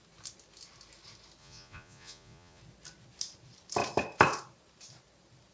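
Wooden rolling pin rolled over slices of soft sandwich bread on paper, with faint rubbing and light taps. A little past three and a half seconds in come three or four louder wooden knocks as the pin is set down on the counter.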